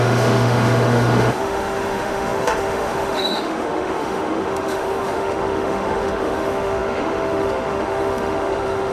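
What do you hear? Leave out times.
Kitchen appliance hum that holds steady.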